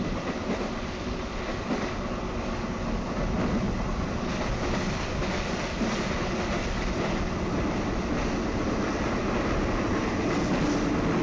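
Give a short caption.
Passenger train running at speed, heard through an open window of its own carriage: a loud, steady rumble of wheels running on the rails.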